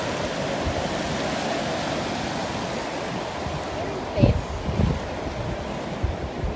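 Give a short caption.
Steady rush of ocean surf mixed with wind on a sandy beach.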